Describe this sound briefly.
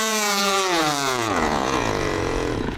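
36cc petrol engine of a large-scale RC buggy revving up and down as it is driven.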